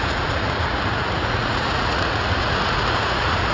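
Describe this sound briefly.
RS-25 liquid-hydrogen/liquid-oxygen rocket engine in a steady long-duration hot-fire test: a continuous, even rushing noise with no breaks or changes in level.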